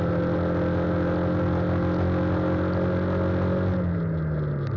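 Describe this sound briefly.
A vehicle's engine running steadily while driving on a wet road in the rain.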